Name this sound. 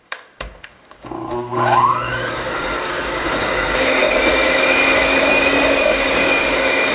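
hand mixer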